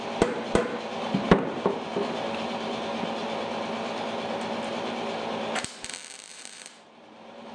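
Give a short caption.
MIG (wire-feed) welder laying a seam on the thin sheet steel of a Yamaha RS 100 fuel tank: a steady crackling buzz in long runs.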